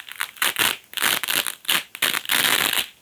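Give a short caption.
Hook-and-loop (Velcro) tape and patches being peeled apart by hand: many short rasping rips at an uneven pace.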